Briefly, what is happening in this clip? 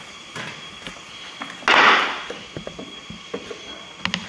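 Wooden boards being handled and knocked against a wooden frame.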